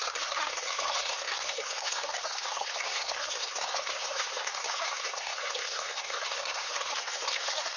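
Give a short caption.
Steady trickle of running water, thin and crackly with no low end, unchanging throughout.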